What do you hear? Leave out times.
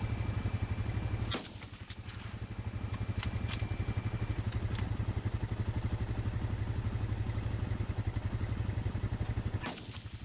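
A quad bike's engine idling with an even pulse.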